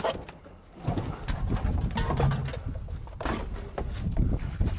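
Scrap and debris being rummaged through by hand: irregular knocks, scrapes and rustling as pieces are shifted to reach what lies underneath.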